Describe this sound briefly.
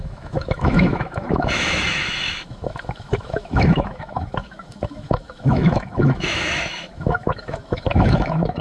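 A scuba diver breathing through a regulator underwater.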